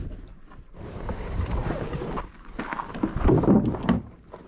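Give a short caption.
Fishing gear being handled on a pickup's plastic-lined tailgate: a run of knocks and thumps.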